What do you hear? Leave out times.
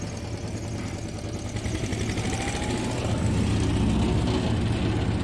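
Power tiller engine starting.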